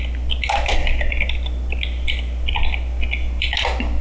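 Computer keyboard being typed on: a quick, irregular run of keystroke clicks as a search term is entered.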